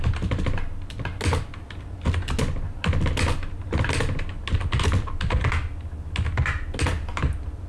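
Typing on a computer keyboard: irregular runs of keystrokes with short pauses between them, thinning out near the end.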